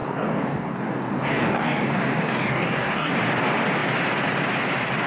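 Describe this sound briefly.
Volcanic eruption, lava fountaining and ash blasting.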